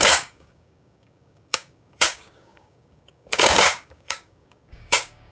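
Metallic clacks and clicks from the action of an Inter Ordnance XP AK-style shotgun being cycled and dry-fired to show its full trigger reset. Two longer clacks come at the start and about three seconds in, with single sharp clicks between and after them.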